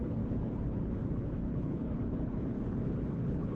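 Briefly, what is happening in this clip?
Cabin noise of a Jaguar XF's 2.2-litre four-cylinder turbodiesel at high motorway speed: a steady engine drone under heavy wind and road roar. The engine pitch climbs a few times and otherwise holds level.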